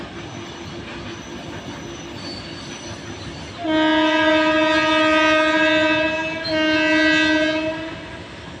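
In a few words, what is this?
train horn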